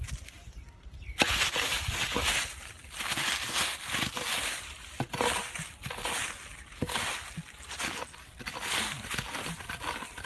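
A knife blade scraping and digging into dry, dusty soil and leaf litter in repeated rough strokes, starting about one and a half seconds in.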